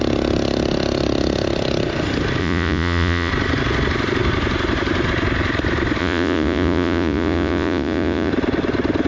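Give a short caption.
Predator 212cc single-cylinder four-stroke engine on a motorized bicycle running under way.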